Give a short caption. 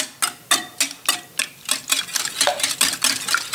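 Stainless wire whisk beating raw eggs in a glass mixing bowl.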